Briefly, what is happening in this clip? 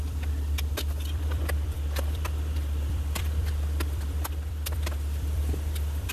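Light plastic clicks and taps, about a dozen spread through, as a red reflector is worked and pressed into a Jeep Grand Cherokee ZJ's plastic door panel by hand. A steady low hum runs underneath.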